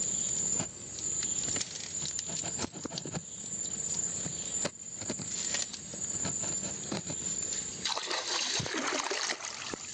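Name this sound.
wading water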